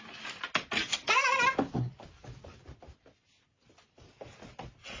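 Scattered light clicks and knocks of chopsticks and tableware being set down and moved on a table, busiest in the first two seconds. There is a short warbling vocal-like sound about one and a half seconds in.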